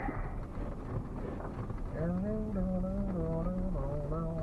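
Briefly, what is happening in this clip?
Steady engine and road noise from a truck rolling slowly over a rough dirt driveway.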